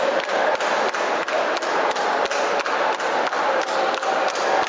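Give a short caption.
Busy exhibition-hall crowd noise.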